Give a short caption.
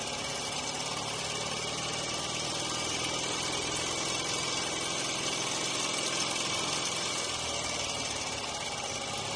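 Dnepr MT9 sidecar motorcycle's flat-twin engine running steadily.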